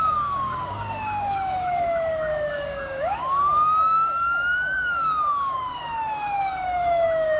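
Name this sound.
siren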